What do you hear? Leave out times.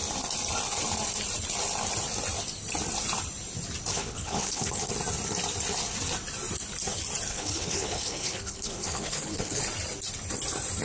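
People eating by hand from steel bowls: chewing, slurping and small clicks of utensils, over a steady hiss.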